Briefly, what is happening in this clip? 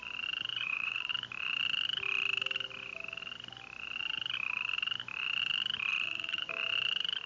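A frog calling over and over.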